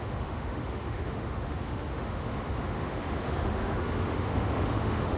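Steady low rumble of vehicle engines and street traffic, growing a little louder in the second half.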